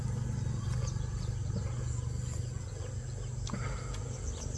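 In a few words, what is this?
rooster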